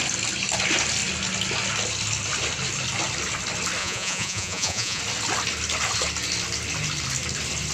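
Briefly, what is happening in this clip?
A toddler splashing his hands in water in a large aluminium basin: an ongoing slosh with irregular splashes and slaps.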